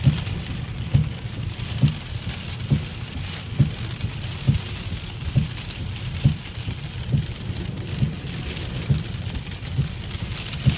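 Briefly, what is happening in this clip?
Heavy rain pelting down.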